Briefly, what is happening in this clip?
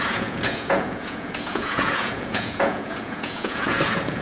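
Pneumatic paper-core cutting machine running in its automatic cycle: sharp clacks from the cylinders and valves.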